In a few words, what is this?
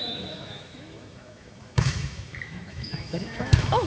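volleyball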